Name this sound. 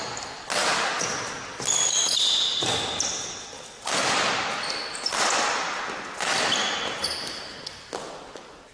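badminton rally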